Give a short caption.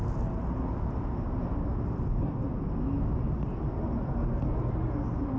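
Las Vegas Monorail train running, heard from inside the car: a steady low rumble with a faint, steady high tone above it.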